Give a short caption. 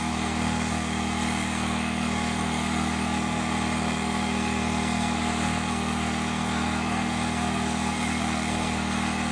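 A small engine running steadily at constant speed.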